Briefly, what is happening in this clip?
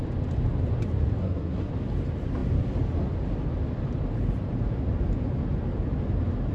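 Road noise inside a moving car on a wet highway: a steady low rumble of tyres and engine.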